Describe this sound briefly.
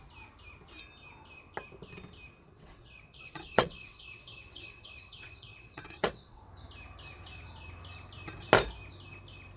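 Kitchen knife cutting tomatoes on a stainless steel plate.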